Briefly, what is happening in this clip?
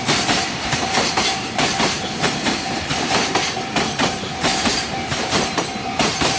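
Freight train passing at speed.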